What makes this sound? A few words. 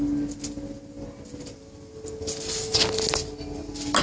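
pouring water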